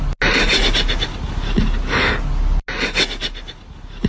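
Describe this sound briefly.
A puppy's noisy breathing.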